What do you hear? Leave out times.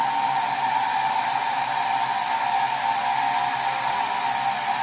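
Quadcopter with four 910kv brushless motors spinning 10x3.8 APC propellers, running in flight with a steady whine and buzz of motors and props.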